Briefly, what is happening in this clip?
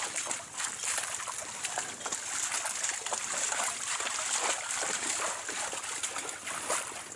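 N'Guni cattle wading and drinking in shallow lake water: irregular splashing and sloshing as their legs and muzzles move in the water.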